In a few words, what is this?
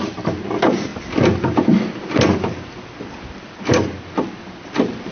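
footsteps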